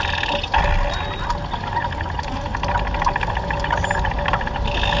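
Riding noise from a recumbent trike: steady wind rumble on the microphone, with tyre and drivetrain whir and faint ticking.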